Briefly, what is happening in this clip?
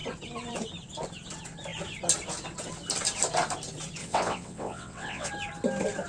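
Roosters pecking feed from a bowl on a dirt floor, their beaks striking it in irregular sharp taps, with soft clucking between.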